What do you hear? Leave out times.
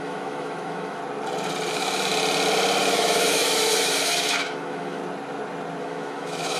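A wood lathe runs with a steady hum, turning at about 800 RPM, while a turning tool cuts the spinning wooden piece. The cuts come in about six hissing, scraping passes.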